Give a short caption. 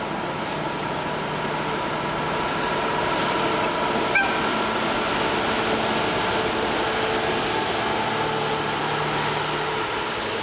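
Diesel train passing on an unelectrified line.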